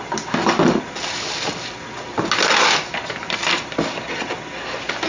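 Hands rummaging in a cardboard box with a moulded pulp packaging insert: a few light knocks and scrapes, then a louder crinkling rustle about two and a half seconds in.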